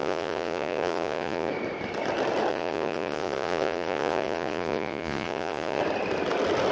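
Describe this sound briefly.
Finale barrage of a fireworks display: a dense, unbroken crackling roar of many shells and crackling stars going off at once.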